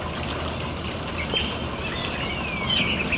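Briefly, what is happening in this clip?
Water trickling steadily from the spouts of a tiered metal cascade fountain, with songbirds singing behind it.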